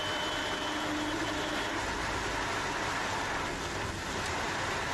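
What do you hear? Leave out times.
Steady cabin noise inside a Maruti Suzuki Alto K10 driving through heavy rain: the hum of its small three-cylinder petrol engine under an even hiss of rain and wet road.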